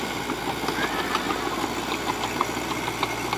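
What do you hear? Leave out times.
Diesel engines of heavy earthmoving machines (bulldozer and dump trucks) running.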